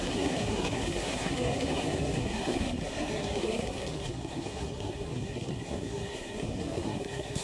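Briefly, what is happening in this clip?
Passenger train running at speed, heard from an open carriage window: a steady rolling noise of wheels on the rails mixed with rushing air.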